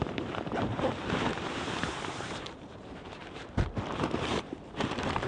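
Backpack fabric and straps rustling and crinkling as the pack is opened and gear is pulled out, with one sharp knock about three and a half seconds in.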